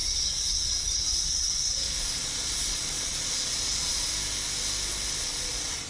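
Hot-air rework station blowing a steady hiss of hot air onto a small surface-mount chip to melt its solder for removal.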